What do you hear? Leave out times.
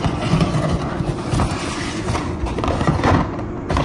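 Cardboard box and plastic packaging being handled over a faint steady hum.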